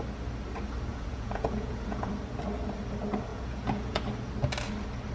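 Screwdriver working the screws of a GFCI outlet's cover plate: scattered light clicks and scrapes of metal on metal, over a steady low hum.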